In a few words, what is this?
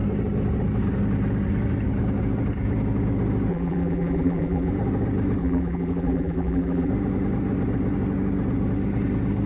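snowmobile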